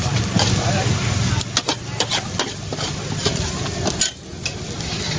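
Fried noodles sizzling on a wide, flat metal frying pan, with several sharp clinks and scrapes of metal tongs against the pan as the noodles are lifted out.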